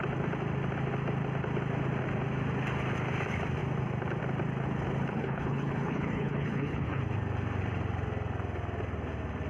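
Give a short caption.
Motor scooter engine running steadily under way.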